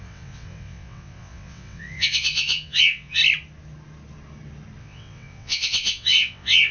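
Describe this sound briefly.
Orange-headed thrush singing.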